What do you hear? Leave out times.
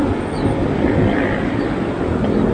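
Steady low outdoor background rumble, with a few faint high chirps scattered through it.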